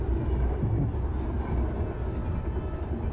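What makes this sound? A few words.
train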